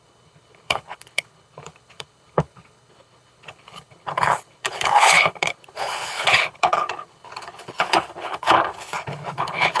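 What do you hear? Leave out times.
Plastic model-kit parts and small hobby tools handled on a work surface: a few sharp clicks and taps.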